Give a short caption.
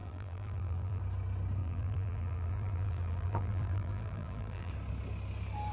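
Scattered knocks and thumps as someone climbs into a JCB 3DX backhoe loader's cab.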